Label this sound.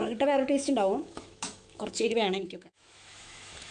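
frying food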